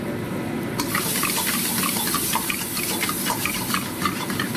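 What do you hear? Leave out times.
Metal ladle stirring cashew paste into a frying onion-and-tomato masala in a wok, with rapid clicks and scrapes of the ladle against the pan over a steady sizzle.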